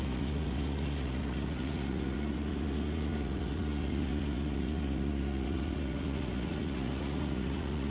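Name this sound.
tractor engine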